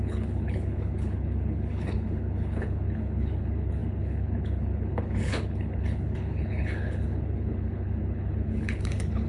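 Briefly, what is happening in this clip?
Raw sugarcane stalk being bitten and chewed: irregular crisp cracks and crunches as the teeth tear through the stalk and chew the fibres to get the juice out. A steady low hum runs underneath.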